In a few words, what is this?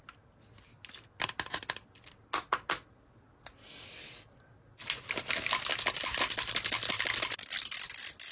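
plastic wrapper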